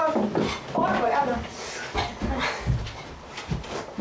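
A boy's voice speaking briefly, twice in the first half, then a few light knocks and thumps from footsteps and handling on an aluminium loft ladder.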